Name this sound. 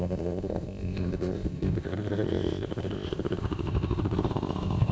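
car engine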